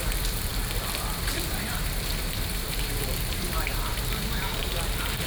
Sitting next to the fountain, Many elderly people in the park
Banqiao District, New Taipei City, Taiwan, 29 July 2015, ~17:00